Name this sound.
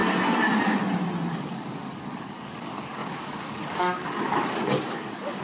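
truck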